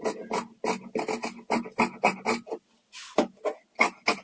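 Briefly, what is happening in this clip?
Tailoring shears cutting through cloth along a chalk outline.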